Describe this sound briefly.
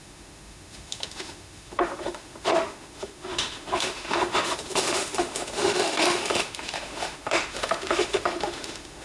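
Screwdriver and pliers prying and scraping at the charred wiring and casing of a burned electric unicycle: irregular metal clicks and knocks, with stretches of scraping and rustling as parts and wires are worked loose.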